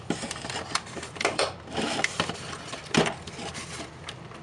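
Hard plastic spotlight housing being handled and turned over, with faint rubbing and a few sharp clicks and knocks: a pair of clicks about one and a half seconds in, and a louder knock a little after three seconds.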